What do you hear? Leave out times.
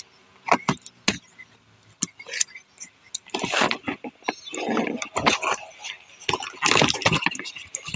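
Fingers scraping and picking at clear packing tape on a cardboard box, in irregular bursts of scratching and crinkling with a few sharp clicks.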